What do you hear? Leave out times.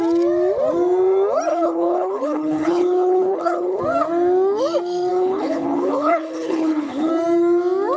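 A pack of spotted hyenas calling at a kill.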